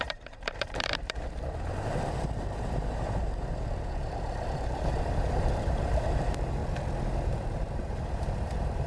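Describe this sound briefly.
Piper Archer II's four-cylinder Lycoming O-360 engine starting, heard from inside the cabin.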